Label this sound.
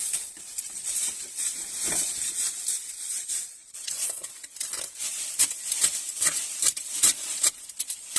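shovel digging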